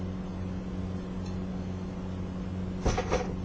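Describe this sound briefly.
Steady low electrical hum of a running motor or appliance.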